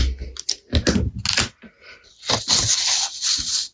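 Paper sheets being handled and slid across a cutting mat, rustling, with a few sharp knocks in the first second or so, the loudest right at the start.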